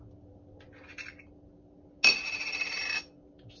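A glass spice jar of red pepper flakes being handled: a sharp clink about halfway through, then about a second of rattling with a metallic ring.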